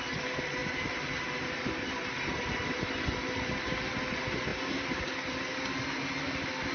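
Segway personal transporters' electric motors and gearboxes whining steadily at cruising speed, a constant pitch with several overtones, over a low rumble of wheels and wind.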